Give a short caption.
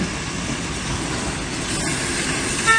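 Steam tank locomotive and diesel shunter standing together, with a steady running rumble and hiss.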